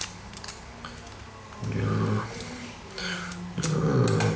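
A man's voice imitating a truck engine: low growling hums in short spells, about two seconds in and again near the end, with a few light clicks from a plastic toy truck being handled.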